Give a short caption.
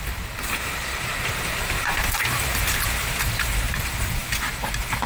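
Large kitchen knife cutting through napa cabbage onto a wooden chopping block.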